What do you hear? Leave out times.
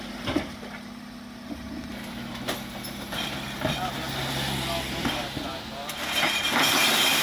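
Terberg electric OmniDEKA bin lift on a Dennis Elite 6 refuse truck raising a wheeled bin with a steady motor hum.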